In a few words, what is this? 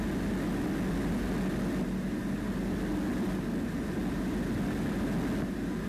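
machine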